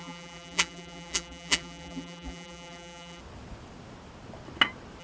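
Dry split kindling sticks cracking sharply as they are handled at a fire pit: three quick cracks about a second in, and one more near the end.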